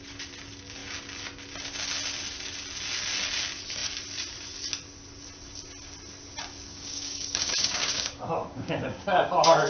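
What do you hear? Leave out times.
TIG welding arc on aluminum.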